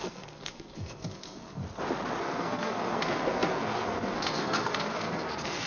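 People running through undergrowth: a dense, steady rustle of leaves and branches that starts suddenly about one and a half seconds in, with scattered sharp clicks.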